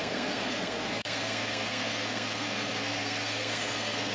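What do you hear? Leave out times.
TD15C crawler dozer's diesel engine running steadily under load while pushing topsoil.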